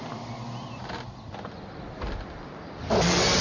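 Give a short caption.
Ford Fiesta rally car engine revving hard, its pitch swinging up and down as the car drifts.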